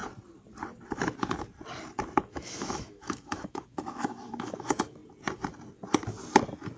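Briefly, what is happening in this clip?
Hard plastic parts of a toy shark clicking, scraping and creaking irregularly as its loose top jaw is forced back into the body. It resists, giving many short clicks and rubs.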